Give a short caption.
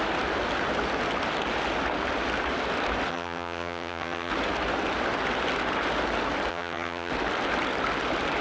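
Steady rushing sound of running water.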